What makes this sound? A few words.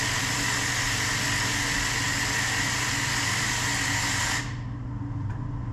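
electric ratchet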